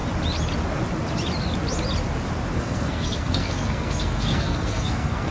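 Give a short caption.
Outdoor ambience: small birds chirping in short high calls, often several in quick succession, over a steady low background rumble.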